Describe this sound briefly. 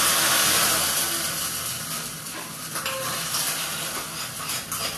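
Tempering of shallots and curry leaves fried in hot oil, poured into a pot of fish curry.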